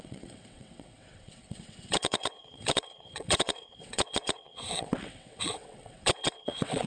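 Proto Reflex Rail paintball marker, set to 12.5 balls per second semi-auto, firing rapid strings of shots in several bursts starting about one and a half seconds in, each burst a quick run of sharp pops.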